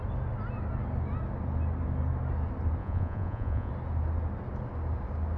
Roswell Rd, Marietta, GA, USA - East Cobb Park: Gazebo
The East Cobb Park recorded from the wooden gazebo by the parking lot. Children playing, people walking around the park, traffic sounds, etc. Recorded with the Tascam dr-100mkiii and a dead cat windscreen.
Georgia, United States of America, February 2020